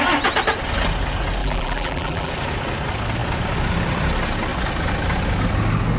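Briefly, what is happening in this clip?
City bus engine starting.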